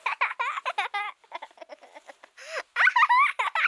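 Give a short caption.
High-pitched, childlike voices giggling and babbling in short bursts.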